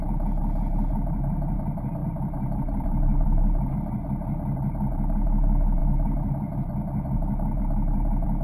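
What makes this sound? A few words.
boat engine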